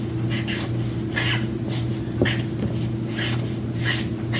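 Felt-tip marker faintly scratching across poster paper in a series of short strokes as a word is written by hand, over a steady low room hum.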